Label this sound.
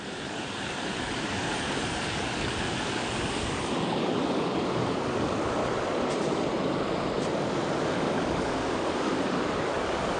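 creek water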